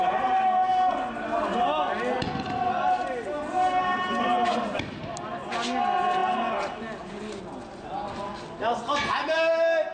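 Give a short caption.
Men's voices calling out "Allahu akbar" in long, drawn-out, overlapping cries, over and over. Scattered sharp knocks and bangs sound through the calls.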